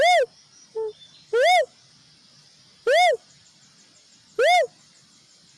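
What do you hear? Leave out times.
Cuckoo-dove (uncal) calling.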